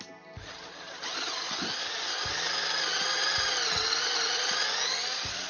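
Cordless drill boring a freshly sharpened twist bit into a wooden board. The motor whine wavers in pitch under load, starting about half a second in and getting loud shortly after.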